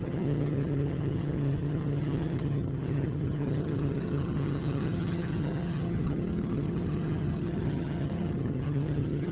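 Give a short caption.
Small dirt-bike engines running while riding a gravel track, their pitch rising and falling with the throttle.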